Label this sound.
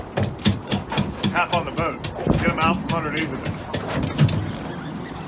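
voices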